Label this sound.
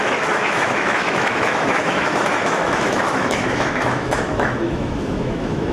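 applause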